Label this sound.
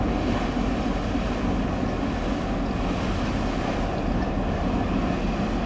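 tugboat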